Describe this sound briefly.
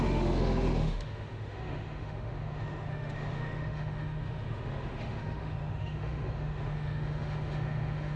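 Heavy diesel dump truck heard from inside the cab on a rough dirt road: the engine runs steadily while the cab and body rattle and clatter over the ruts.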